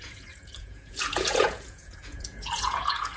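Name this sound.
pouring water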